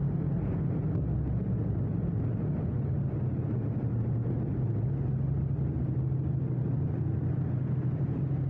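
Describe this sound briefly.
Parallel-twin motorcycle engine running under way at a steady pitch.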